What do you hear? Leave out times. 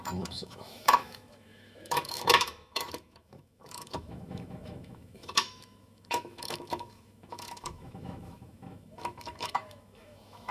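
Small metal mower parts handled by hand under a lawn mower deck: irregular clicks, clinks and knocks as the blade boss and spacers go onto the crankshaft, with a faint steady low hum behind.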